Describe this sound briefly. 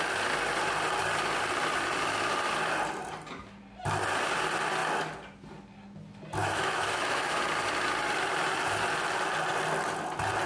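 Ralson sewing machine stitching a blouse piece and its lining together along the edge.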